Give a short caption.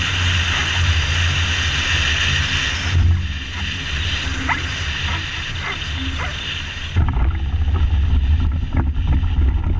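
Rotax 912ULS four-cylinder four-stroke engine and three-bladed propeller of an ultralight trike running steadily in flight.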